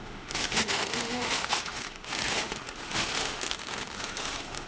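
A plastic pet-food bag crinkling and dry food pellets rattling and pattering as they are scooped with a squeezed plastic cup and poured into a small container, in two bouts.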